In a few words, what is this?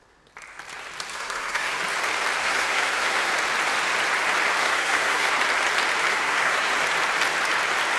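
audience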